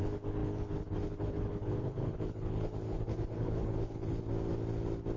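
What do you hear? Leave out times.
GY6 150cc single-cylinder four-stroke scooter engine running at a steady cruising speed, its drone holding an even pitch throughout. Wind noise rushes over the microphone.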